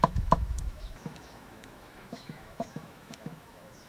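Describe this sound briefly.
Cleaver chopping on a wooden stump chopping block: quick runs of knocks as carrot and mushrooms are cut.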